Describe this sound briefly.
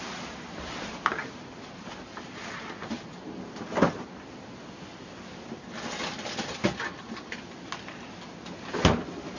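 Rustling and scattered clicks and knocks of someone moving about and handling things.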